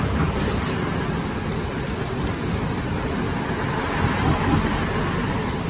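Steady low rumbling background noise with a hiss above it.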